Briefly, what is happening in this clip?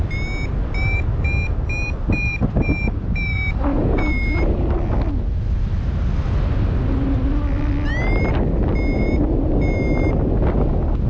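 Flymaster paragliding variometer beeping its climb tone.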